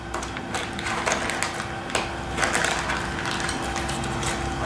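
Small clear plastic bags crinkling and rustling as they are picked up and handled on a table, in short irregular crackles over a faint steady hum.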